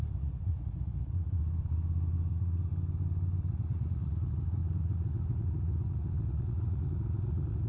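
2006 Ducati Monster 620's air-cooled L-twin engine running steadily at low revs as the motorcycle rolls slowly along a city street.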